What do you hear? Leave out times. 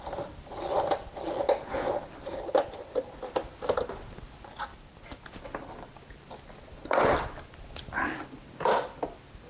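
Hands working on a disassembled electric unicycle: irregular clicks, taps and rubbing as plastic shell parts, wiring and the control board are handled.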